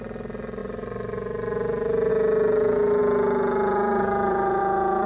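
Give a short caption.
Vermeulen flute, a straight-blown slide flute, playing two long, rough-edged tones. The first swells and slowly sinks in pitch.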